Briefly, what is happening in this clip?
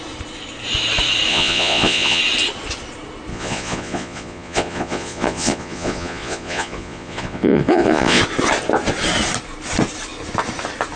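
Two men laughing under their breath and snorting.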